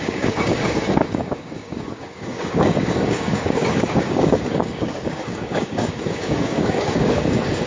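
Passenger train running along the track, heard from an open coach window: a steady rumble of wheels on rails with scattered clicks and knocks.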